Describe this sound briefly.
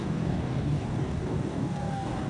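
Motorcycle riding through city traffic: a steady, loud mix of engine and rushing wind on the microphone.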